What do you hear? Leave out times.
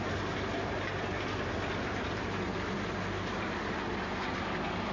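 Glass bottle crushing machine running steadily, breaking bottles into fragments with a continuous, dense rattle.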